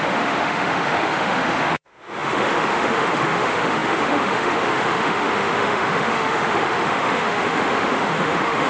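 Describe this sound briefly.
Steady rush of river water spilling over a low stone weir.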